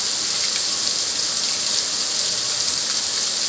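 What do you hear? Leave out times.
Water spray from a hose drumming and splashing steadily on a metal gas grill's lid and control panel, an unbroken hiss with water running off.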